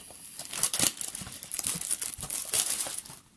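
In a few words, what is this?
plastic bag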